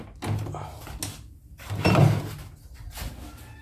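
Handling noises from a plastic embroidery machine being moved about on a wooden table: several separate knocks and scrapes, the loudest about two seconds in.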